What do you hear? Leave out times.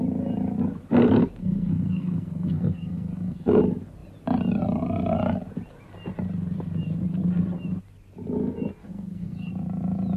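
Big cat growling and roaring: long, low growls broken by several louder, short roars.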